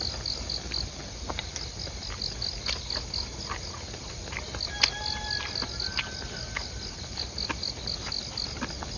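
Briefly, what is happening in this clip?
Crickets chirping steadily in an even, rapid rhythm of high pulses.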